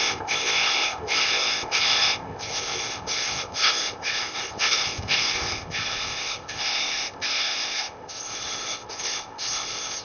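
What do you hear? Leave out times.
Turning tool cutting into a large block of wood spinning on a lathe.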